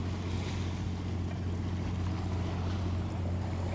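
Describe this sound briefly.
A boat's engine running steadily, its low hum stepping to a new pitch a few times.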